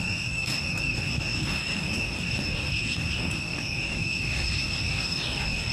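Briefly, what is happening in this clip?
A steady high-pitched drone from a chorus of insects, with scattered small crackles and snaps from a small wood fire.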